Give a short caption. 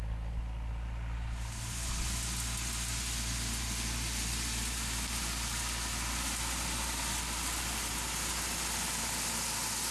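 1992 Bateman Hi-Lo 2001 self-propelled sprayer-spreader's diesel engine running steadily as it drives across a field, with the hiss of its spinning-disc spreader throwing fertiliser granules.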